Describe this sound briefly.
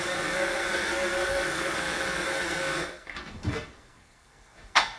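Immersion blender running steadily, puréeing cooked lentils with onion and garlic into a velouté.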